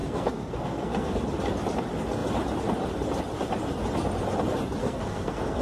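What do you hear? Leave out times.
Steel train wheels clattering over rail joints as a Ro-Ro freight train of lorries on flat wagons passes close by on the adjacent track, heard from a moving train. The noise is loud and steady.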